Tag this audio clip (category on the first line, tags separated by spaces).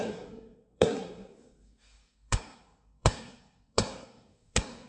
Sound effects > Objects / House appliances
foley drums percussive percussion house hits